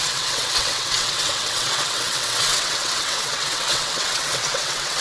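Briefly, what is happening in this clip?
Thinly sliced beef sizzling steadily in hot vegetable oil in a pot, an even frying hiss while the meat sears.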